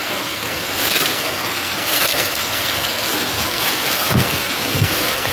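Horse moving in dry undergrowth: sharp rustles of dry plants about one and two seconds in, then two soft hoof thuds, over a steady hiss.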